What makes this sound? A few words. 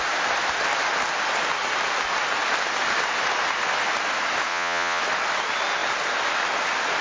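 crowd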